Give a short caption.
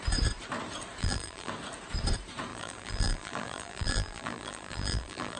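Disposable face mask making machine running in its production cycle.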